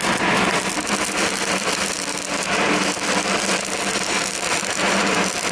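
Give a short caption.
Stick-welding arc crackling steadily, a dense stream of fine crackles as the electrode burns along the steel plate.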